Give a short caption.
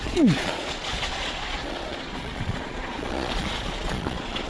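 Mountain bike tyres rolling fast over dry fallen leaves and dirt: a steady rushing crackle with scattered knocks from the bike.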